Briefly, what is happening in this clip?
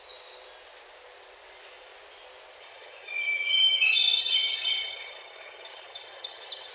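Hermit thrush singing.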